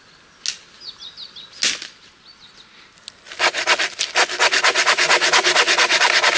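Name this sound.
hand saw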